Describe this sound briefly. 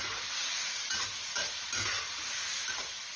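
Tomato wedges going into hot oil in a wok.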